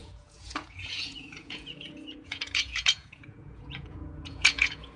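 Screw-type scissor car jack being cranked up by hand: irregular metal clicks and clinks from the crank and threaded screw, the sharpest about a second in, around three seconds in and near the end.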